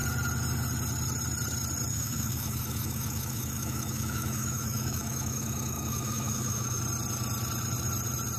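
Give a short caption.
Serpentine belt drive on a 2006 Chrysler 300 squealing steadily over the idling engine on a cold start, a high-pitched squeal that holds the same pitch throughout. The mechanic puts it down to dried-up bearings in the idler pulley or the tensioner pulley.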